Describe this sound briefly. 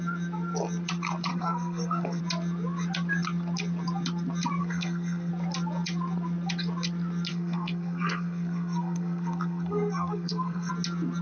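Scattered sharp clicks and taps from fingers and nails handling pieces of green mango on a plate.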